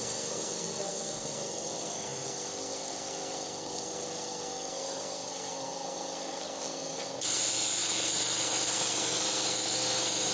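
A gravity-feed compressed-air paint spray gun starts spraying about seven seconds in: a sudden, loud, steady hiss of air and paint mist, as black paint is sprayed over a wall stencil.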